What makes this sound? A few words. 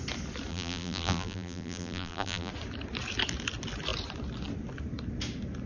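handling noise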